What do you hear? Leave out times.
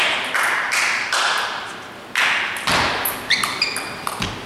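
Table tennis ball being struck back and forth: repeated sharp clicks of the ball hitting the paddles and bouncing on the table, in rallies with short pauses between.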